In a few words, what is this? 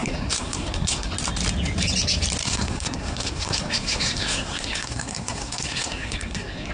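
candy wrapper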